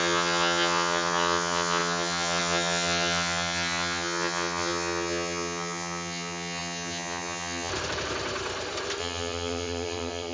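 A Toro SGR-13 stump grinder's Honda engine, about 13 horsepower, running loud just after being pull-started. Its note changes about four and a half seconds in, then it slowly eases off.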